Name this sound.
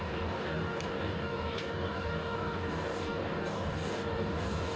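lathe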